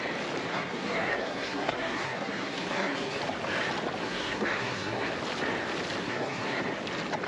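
Surf washing in the shallows, with wind rumbling on the microphone.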